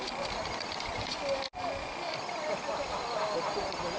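Indistinct voices of a group talking some way off, with a few sharp clicks in the first second and a half and another near the end. The sound drops out for an instant just before the two-second mark.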